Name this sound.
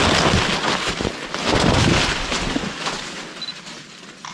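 footsteps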